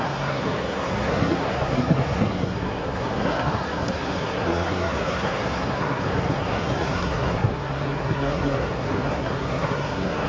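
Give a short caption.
Agusta twin-engine helicopter running on its helipad with the main rotor turning, readying for take-off: a steady engine and rotor noise with several held low tones.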